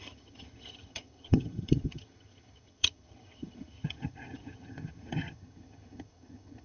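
Scattered sharp knocks and clicks over faint scuffing, the loudest, with a low thump, about one and a half seconds in: a paintball player's marker and gear knocking as he shifts behind a rock.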